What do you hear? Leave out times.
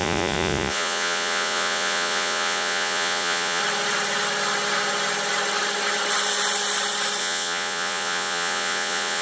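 Metal lathe running steadily, its motor and gears giving a constant layered whine.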